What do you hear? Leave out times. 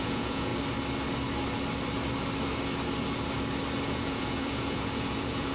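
Cummins ISL diesel engine of a New Flyer D40LF city bus idling at a standstill, heard from inside the passenger cabin as a steady drone with a constant low hum.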